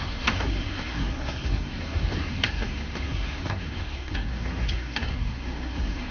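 Baby bok choy and ground pork sizzling in a nonstick wok while a spatula stirs and tosses them, with repeated short scrapes and taps of the spatula against the pan.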